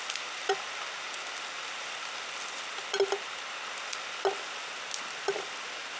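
Fresh snow peas being snapped into pieces by hand: about half a dozen crisp, short snaps at irregular intervals, the loudest a quick double about two and a half seconds in, over a faint steady hiss.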